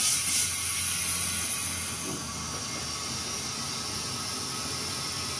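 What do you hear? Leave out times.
Compressed air hissing from a tyre inflator into a freshly mounted car tyre on a steel rim.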